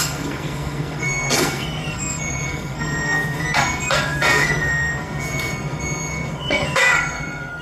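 A spoon clinking against a cooking pot while kangkong greens are stirred: several separate ringing clinks. The pot's lid then goes on with the loudest clank, a little before the end. A steady low hum runs underneath.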